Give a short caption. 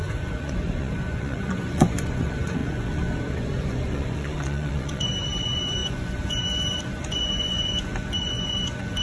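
Multimeter continuity buzzer giving five short, uneven beeps in quick succession as the test probes make and break contact on the router's circuit board, over a steady low hum.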